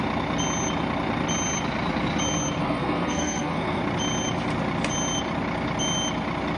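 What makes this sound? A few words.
truck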